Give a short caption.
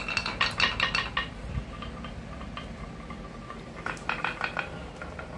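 Glass marbles rolling down a carved wooden marble run, clicking and rattling against the wooden grooves and against each other. The clicks come in bursts.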